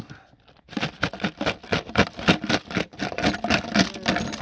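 Small plastic toys and trinkets rattling and clattering as they are shaken out of a mayonnaise jar onto pavement. A fast, dense run of clicks and knocks starts about a second in.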